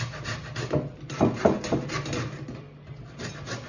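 Lemon peel being grated on the fine side of a stainless steel box grater, rasping in quick strokes, about four or five a second. A few louder knocks come about one and a half seconds in, and the strokes go quiet briefly before picking up again near the end.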